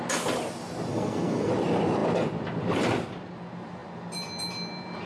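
Sliding doors of a stopped Kintetsu commuter train closing, with a sharp click, a rush of air and two thuds. A brief high tone follows near the end.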